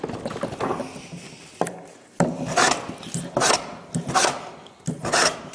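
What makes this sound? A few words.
hand plane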